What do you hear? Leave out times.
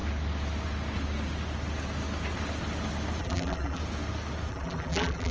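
Heavy recycling machinery running steadily: the Ecohog ECS 2000 eddy current separator and its conveyors sorting ferrous and non-ferrous metal out of shredded wood. There is a deep engine hum, a steady whine over it, and a few sharp clicks.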